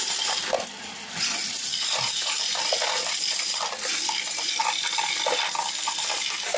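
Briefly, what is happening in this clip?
Electric coin sorter running, coins from its hopper clattering and jingling in a dense, continuous stream as they drop into the sorting bins around its base, with two brief lulls.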